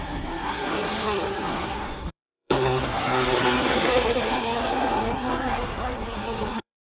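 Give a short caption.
High-performance vehicle engines passing at speed, one after another in short segments, each cut off by a brief silence. The engine pitch dips and climbs again as the throttle is worked.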